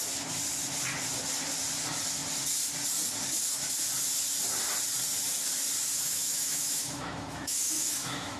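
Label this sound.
spray gun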